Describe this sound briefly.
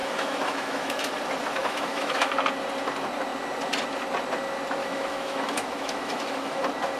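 Konica Minolta magicolor colour laser multifunction printer making single-sided colour photocopies.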